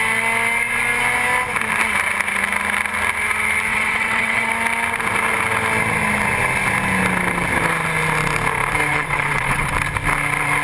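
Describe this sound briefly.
BMW 2002 race car's four-cylinder engine at racing revs, heard from inside the cabin.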